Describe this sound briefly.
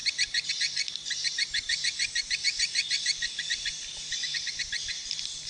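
Swiftlet calling sound (suara panggil walet): a dense, continuous chorus of rapid high twittering chirps from many swiftlets, the kind of recording played to lure swiftlets into a swiftlet house to nest.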